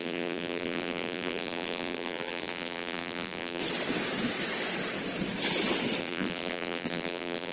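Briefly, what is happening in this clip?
Small sea waves lapping and splashing against a stone seawall: a steady wash of water.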